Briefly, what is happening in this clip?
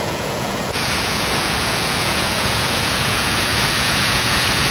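Waterfall rushing: a loud, steady roar of falling water.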